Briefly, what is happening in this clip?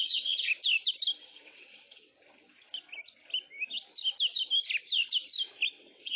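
A caged kecial kuning, a yellow white-eye, singing loudly in repeated bursts of fast, tightly packed chirps.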